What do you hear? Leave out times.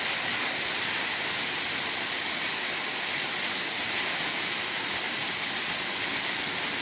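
Corn sheller rated at 6 tonnes an hour, running loaded while ears of corn are fed in and shelled: a loud, steady rushing din with no let-up.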